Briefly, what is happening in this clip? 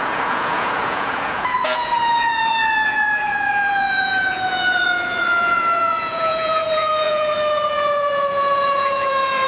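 Fire engine sirens on an emergency response.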